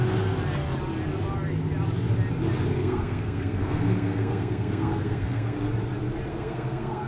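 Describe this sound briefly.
A pack of IMCA Sport Mod dirt-track race cars running laps, their engines rising and falling in pitch again and again as they accelerate down the straights and ease off for the turns.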